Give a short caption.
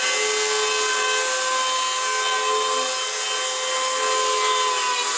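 Drill Master handheld electric planer running as it shaves a weathered oak pallet board, cut depth set to 1/32 inch.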